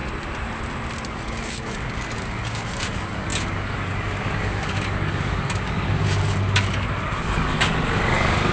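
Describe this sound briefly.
Metal tongs clicking against a steel wire rack and a plastic bag rustling as fried meatball and sausage skewers are bagged, a few sharp clicks scattered through, over a steady low rumble.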